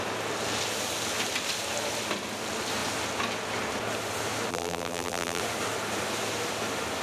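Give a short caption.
Steady mechanical din with a low hum from an industrial stir-fry kettle whose motor-driven scraper arms turn through the food, with a few light clinks.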